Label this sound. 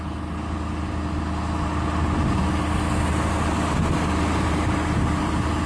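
vehicle engine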